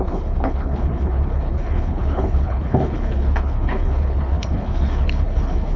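A charter fishing boat's engine idling in a steady low rumble, with scattered small clicks on top.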